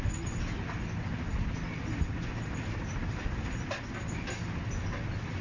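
Potato harvester running: a steady low mechanical drone from the machine, with a few short knocks as potatoes tumble along the conveyor.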